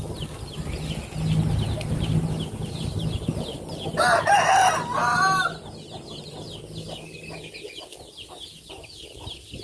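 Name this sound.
rooster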